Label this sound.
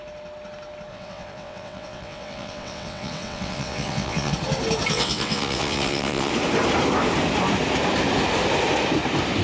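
steam train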